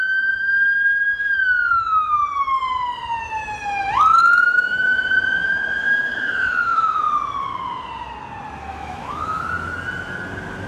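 Emergency vehicle siren wailing on a nearby road: each cycle jumps up quickly, holds and then falls slowly, about three cycles, loudest about four and a half seconds in and fading near the end, over a low rumble of road traffic.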